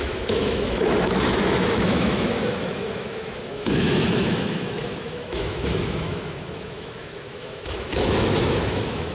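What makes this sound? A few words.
body fall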